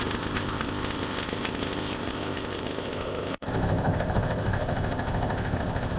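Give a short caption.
A car's engine running slowly while its tyre rolls over wrapped chocolate bars and cardboard boxes, crackling and crunching the wrappers and packaging.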